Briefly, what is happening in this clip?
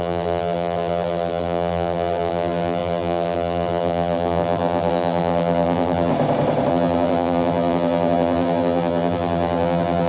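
Hotpoint WD440P and Hoover Nextra washer dryers running their spin cycles together.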